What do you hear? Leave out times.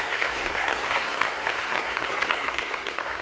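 Audience applauding.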